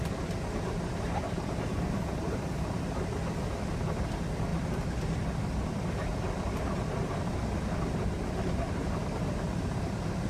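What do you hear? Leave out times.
Semi-truck's diesel engine running steadily, heard from inside the cab while the truck moves, a low, even drone with no change in pitch.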